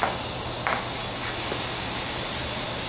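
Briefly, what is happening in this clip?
Paint roller working wet DuraTex roller-grade texture coating onto a speaker cabinet, giving faint sticky crackles and scrapes, under a steady high-pitched hiss.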